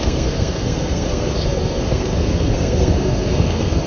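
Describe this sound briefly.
Outdoor bush ambience from a waterhole camera microphone.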